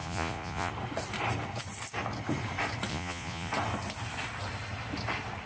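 Irregular scraping, knocking and peeling as an old glued vinyl floor tile, softened with steam, is pried up with a scraper, over a steady low hum.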